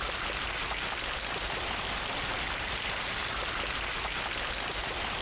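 Steady rain: an even hiss of many small drops, with no change in level.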